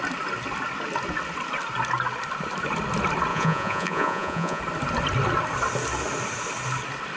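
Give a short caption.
Underwater sound picked up through a diving camera's housing: a scuba diver's regulator breathing.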